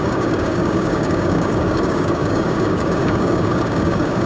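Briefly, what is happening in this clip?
Steady rumble of car traffic, with engines idling and tyres moving through water on a rain-soaked, flooded street.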